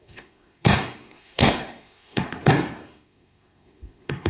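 Hard plastic knocks of a Stampin' Up ink pad case being handled, four sharp knocks in the first three seconds, then near the end a quick run of light taps, about six a second, as an acrylic stamp block is dabbed onto the Papaya ink pad to ink it.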